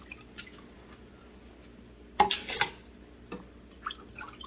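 Chicken stock pouring faintly from a carton into a glass measuring cup, trickling and dripping, with one brief louder gush of liquid about halfway through.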